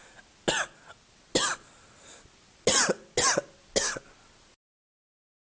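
A person coughing in six separate coughs: three about a second apart, then after a pause three in quicker succession. The sound cuts off suddenly about four and a half seconds in.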